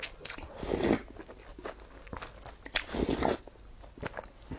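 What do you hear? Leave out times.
Close-miked eating: crisp bites and chewing of fried flatbread, with short clicks and crackles.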